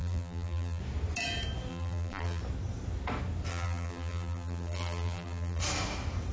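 A mug set down on a hard surface with a ringing clink about a second in, followed by a few softer clicks and knocks and a brief rustle near the end, over a steady low hum.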